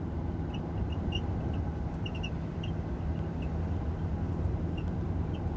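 Steady road and engine noise heard inside a car's cabin at highway speed: a low, even rumble, with faint scattered light ticks over it.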